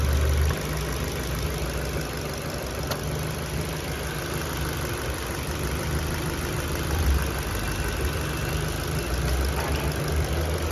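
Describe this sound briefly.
Ford Focus II 1.6-litre HWDA petrol four-cylinder engine revved in three short blips, each rising and falling back.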